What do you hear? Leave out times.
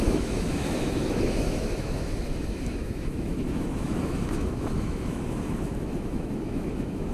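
Wind from flight rushing over the microphone of a pole-mounted action camera on a tandem paraglider: a steady, dense low rumble with a few stronger gusts.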